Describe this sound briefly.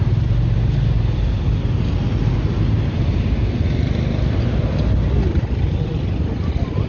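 Motorcycle engine of a Philippine tricycle (motorbike with sidecar) running with a steady low rumble as it rides slowly through town traffic.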